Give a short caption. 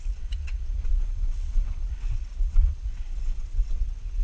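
Strida folding bike rolling down a bumpy dirt singletrack: a steady low rumble with uneven knocks and rattles as it jolts over ruts.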